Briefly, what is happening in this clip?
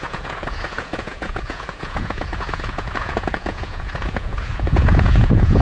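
Skis sliding and chattering over spring snow while being towed up a T-bar surface lift, with dense, irregular clicking and rattling.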